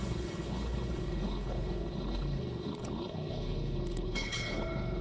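Mercedes G-Wagon engine revving through its side-exit exhaust pipes, the note rising and falling in repeated blips. A short chime-like ding sounds about four seconds in.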